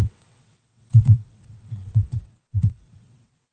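Soft clicks and taps from a computer keyboard and mouse: a scattered series of about eight to ten short, muffled knocks.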